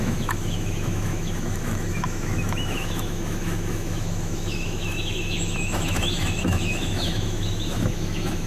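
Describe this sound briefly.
Forest ambience: birds calling in rapid chattering runs and a steady high insect drone over a constant low hum, with a few faint knocks.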